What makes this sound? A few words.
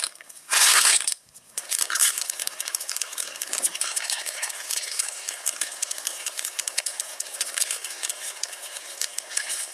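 bricks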